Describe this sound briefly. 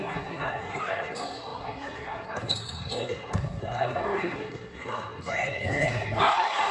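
Volleyball rally on a hardwood gym court: the ball being hit and knocked about, sneakers squeaking, and players calling out, echoing in the large hall.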